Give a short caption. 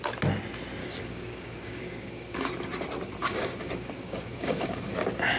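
Baseball trading cards being flipped and slid against each other by hand.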